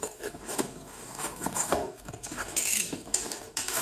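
Cardboard shipping box being opened: a utility knife slitting the packing tape and the flaps pulled open, with irregular scrapes, clicks and rustles of cardboard and a brief louder hiss about three seconds in.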